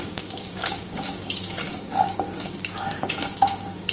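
Hot oil sizzling in a pan as mustard seeds and urad dal fry, with scattered sharp pops, while a wooden spatula stirs them.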